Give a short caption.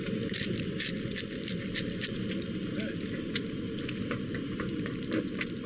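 Eggs frying and sizzling in a skillet on a propane camp stove, with scattered clicks and scrapes as a wooden spoon stirs and scrambles them and pepper is ground over the pan.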